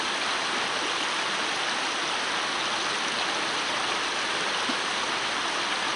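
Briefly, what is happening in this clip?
Shallow river running over stones.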